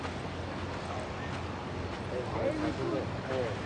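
People talking indistinctly, mostly in the second half, over a steady low background rumble.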